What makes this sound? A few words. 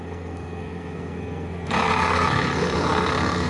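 wood chipper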